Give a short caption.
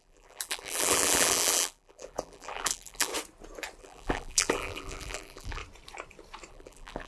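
Close-miked eating.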